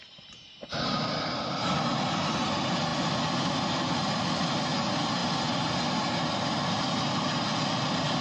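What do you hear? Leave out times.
Hose-fed gas torch.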